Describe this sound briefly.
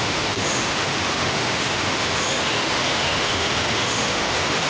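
Forest ambience.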